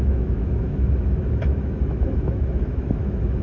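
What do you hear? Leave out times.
Cabin noise of an Embraer E175 jet taxiing: a steady low rumble and hum from the engines and the rolling airframe, with a few faint clicks.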